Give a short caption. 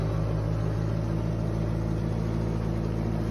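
Ferry's engine running steadily with a low hum.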